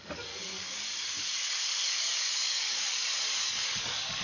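Steam hissing steadily as a 15-inch gauge steam locomotive vents steam, lasting about four seconds before cutting off suddenly.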